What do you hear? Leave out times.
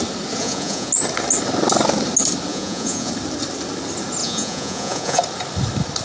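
A few faint, short, high bird chirps.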